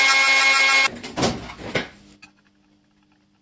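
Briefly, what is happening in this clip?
Proxxon rotary tool with a small burr running with a steady whine, grinding into a brass air-bearing pad with a scratchy rasp to remove a scratched groove.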